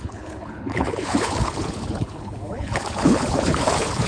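Wind buffeting the microphone over open water, with water lapping and faint voices in the background.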